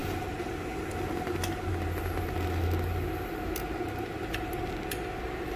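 Steady low hum of running equipment with a faint steady tone, and a few faint clicks of a tool on the screws holding the fiber laser's isolator as they are tightened.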